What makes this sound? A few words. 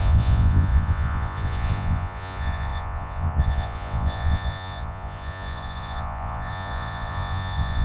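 pinpointer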